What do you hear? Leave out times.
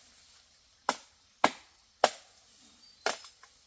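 A blade chopping into bamboo stems.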